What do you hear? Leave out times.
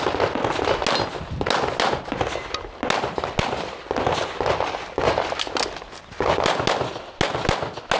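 Pistol gunfire on a practical shooting stage: rapid shots, mostly in quick pairs and short strings with brief pauses between, each shot trailing a short echo.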